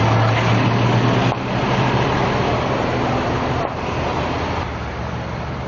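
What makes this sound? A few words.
vehicle engine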